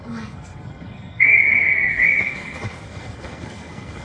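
A referee's whistle blown once: a single loud, steady high tone held for about a second, starting about one and a half seconds in.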